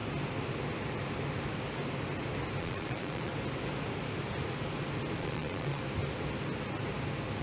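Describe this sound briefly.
Steady rushing noise with a constant low hum from a stationary monorail car's air-conditioning and ventilation running.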